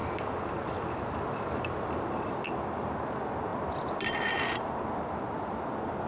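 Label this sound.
spoon and bowl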